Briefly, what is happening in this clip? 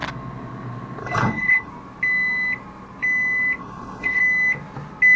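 Hamilton Beach microwave oven finishing its cooking cycle.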